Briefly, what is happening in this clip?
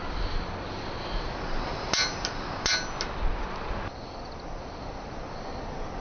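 Gas camp stove burner burning with a steady rushing noise under a rice-cooking pot.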